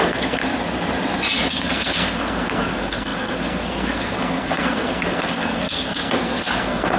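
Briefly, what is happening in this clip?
Pork sizzling steadily on a tabletop barbecue grill, with scattered light clicks and clinks of chopsticks against a steel noodle bowl.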